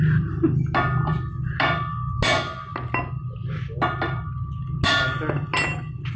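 Hammer blows on the steel driveshaft yoke of a truck during a cross-joint (universal joint) replacement, seating the new cross joint and its retaining clip. About eight irregular strikes, each ringing briefly like struck metal, the loudest about two and a half and five seconds in.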